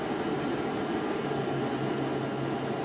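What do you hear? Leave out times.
DCZ70 flatbed cutting machine running while its oscillating-knife head cuts a sheet: a steady mechanical whir.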